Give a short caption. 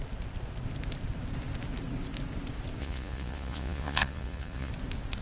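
Wood campfire crackling.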